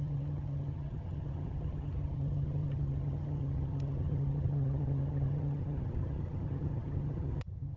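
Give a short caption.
Car driving along a paved road: steady low engine and road rumble with a faint hum.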